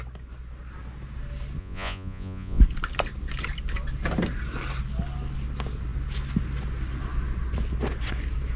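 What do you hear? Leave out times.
An insect calling steadily: a high, evenly pulsed trill, with scattered light clicks and knocks over it.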